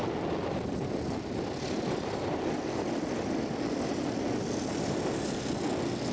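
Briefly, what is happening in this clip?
Airbus A320-214 with CFM56 turbofan engines landing: a steady jet rumble with a faint high whine that falls slightly in pitch as it approaches.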